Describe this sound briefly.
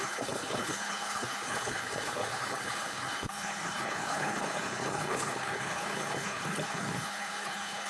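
Hand sanding of a wooden knife handle with a small piece of sandpaper held in the fingertips: repeated back-and-forth scratchy rubbing strokes. A steady hum runs underneath.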